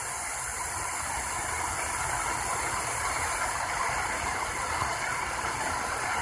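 Steady faint hiss of static from an XHDATA D-808 portable receiver tuned to the VHF air band, with no transmission coming through on the frequency.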